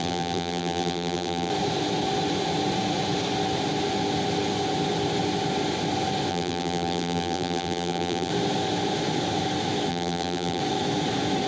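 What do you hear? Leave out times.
Steady machinery hum and hiss with a few held tones, unchanging throughout.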